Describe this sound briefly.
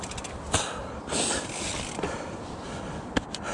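Mountain bike's rear freehub ratchet ticking rapidly as the bike is pushed uphill on foot, with a few sharp knocks of the bike against the rocks.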